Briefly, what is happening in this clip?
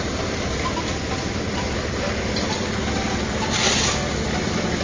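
Concrete mixer's engine running steadily at the building site.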